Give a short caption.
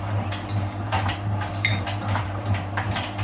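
Miele WS 5405 front-loading washing machine tumbling its wash load, with a jacket and trainers knocking and clattering against the drum.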